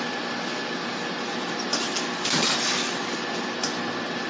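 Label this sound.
mattress thud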